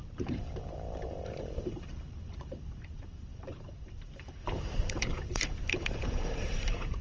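Spinning fishing reel being handled and cranked: a faint whirring starts about five seconds in, with one sharp click partway through. Underneath is a faint, low, steady rumble.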